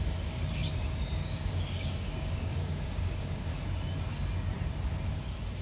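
Steady low outdoor rumble with a few faint bird chirps in the first two seconds and once more a little later.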